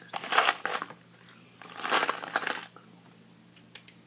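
Two short bursts of crinkling from a Bertie Bott's Every Flavour Beans box being handled, about half a second in and again about two seconds in.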